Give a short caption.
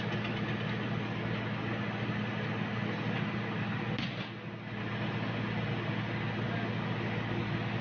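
JCB 3CX backhoe loader's diesel engine running steadily while the backhoe digs, heard from inside the cab.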